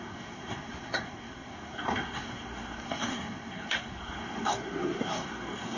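Scattered clinks and taps of metal kitchen utensils, a wire skimmer and steel bowls, being handled and set down; the sharpest clink comes about three and a half seconds in, with a short steady tone just after it.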